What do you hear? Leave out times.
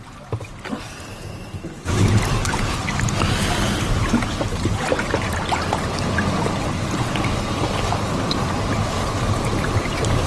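Outdoor ambience with wind rumbling on the microphone and scattered faint clicks.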